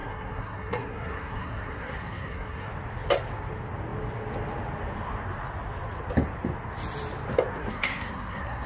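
Objects being handled in cardboard boxes: a few scattered short knocks and thuds, over a steady low rumble.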